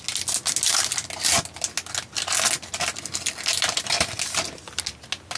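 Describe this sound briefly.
Trading-card pack wrapper being crinkled and torn open, with small clicks from the cards as they are handled.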